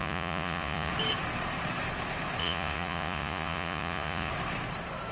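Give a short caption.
Heavy diesel engines of a Tata tipper truck and a JCB backhoe loader running, with a few light clicks.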